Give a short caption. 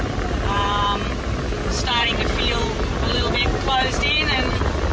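Inside the cabin of a Toyota LandCruiser Troop Carrier driving along beach sand: a steady low rumble of engine and tyres with road and wind noise.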